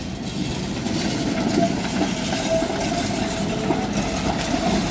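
An ATM 4600-series articulated tram rolling past close by on street track: a steady rumble of wheels on rail with light clattering, and a steady mid-pitched hum.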